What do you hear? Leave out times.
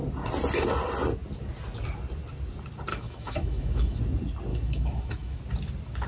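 Close-miked eating sounds: a metal spoon clicking and scraping in a glass bowl of dal.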